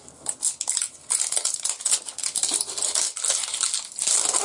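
Clear plastic film wrapping crinkling as it is peeled off a rolled diamond-painting canvas. A few crackles at first, then a dense run of crackling from about a second in.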